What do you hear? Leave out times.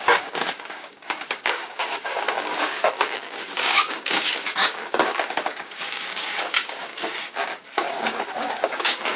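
Latex twisting balloons rubbing and squeaking against each other and against the hands as they are twisted and pressed together, in quick irregular scrapes and squeaks.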